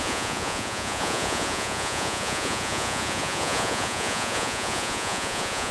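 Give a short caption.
Foaming white-water wake churned up behind a fishing boat running under way: a loud, steady rush of water, with a low engine hum underneath.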